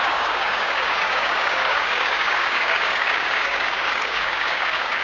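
Live cabaret audience applauding after a punchline: dense clapping that eases off slightly toward the end.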